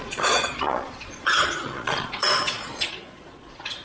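A person eating: a series of short, irregular crunching and smacking noises while chewing food.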